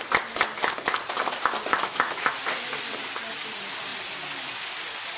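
Clapping at about four claps a second, stopping a little under two and a half seconds in. The steady hiss of a rock waterfall pouring into a swimming pool is left behind it.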